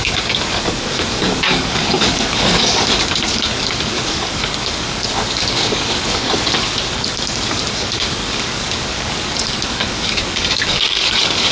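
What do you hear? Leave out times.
Pet rats fishing peas out of a shallow bowl of water.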